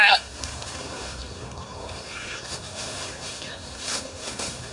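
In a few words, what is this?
goat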